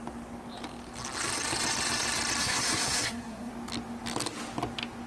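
Ridgid cordless driver running for about two seconds, driving a small hex screw into the roof. A couple of light clicks come near the end.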